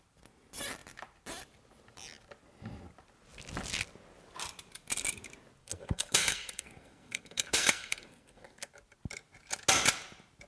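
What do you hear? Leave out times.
Plastic zip ties being pulled and ratcheted tight around transducer cables.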